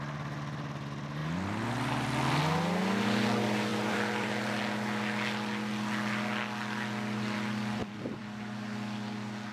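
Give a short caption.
CFM Shadow microlight's two-stroke engine and pusher propeller idling.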